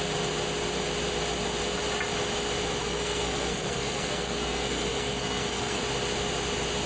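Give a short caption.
Table saw running and cutting walnut strips along its fence, the motor giving a steady hum under the noise of the blade in the wood.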